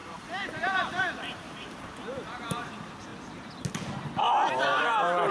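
A football struck hard once about three and a half seconds in, a sharp double thump. Men's voices talk at the start, and loud shouting breaks out just after the strike.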